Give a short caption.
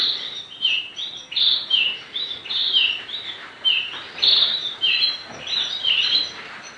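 Domestic canaries chirping in their breeding cages.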